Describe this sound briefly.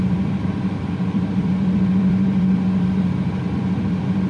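Steady low electrical hum at one even pitch.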